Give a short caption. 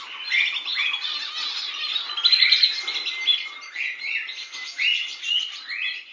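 Birds singing and chirping in a busy dawn chorus: many short, high calls and trills overlapping without a break.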